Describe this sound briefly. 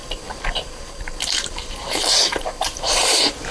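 Close-miked eating sounds: a person biting and chewing soft braised pork belly.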